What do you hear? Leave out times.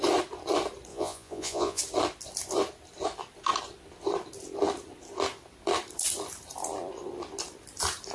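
Close-up eating of crispy fried dried fish.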